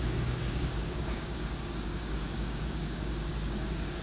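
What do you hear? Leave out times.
Diesel engines of heavy construction machinery running steadily, a loud low rumble with an even hiss over it.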